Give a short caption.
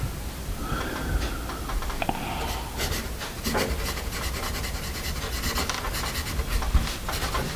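A Paper Mate EverStrong No. 2 pencil's graphite lead scratching across paper as cursive is written, a continuous run of small, irregular strokes.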